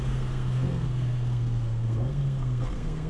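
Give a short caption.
Toyota Corolla AE111's 1.6-litre 4A-FE four-cylinder engine, heard from inside the cabin, revving hard. Its pitch climbs under acceleration and drops sharply several times at gear changes and lifts for corners.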